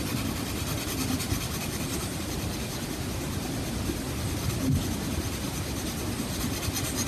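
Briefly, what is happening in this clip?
Pencil shading on sketchbook paper, a steady scratchy rubbing as the lead is scribbled back and forth to fill in an area.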